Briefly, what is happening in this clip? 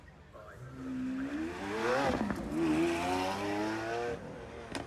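Sports car engines revving hard and accelerating away from a start line, one car after another.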